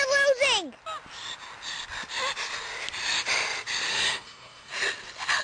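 A boy's loud, drawn-out yell with no words, held on one pitch for about a second and a half and then sliding down. Quieter voices follow.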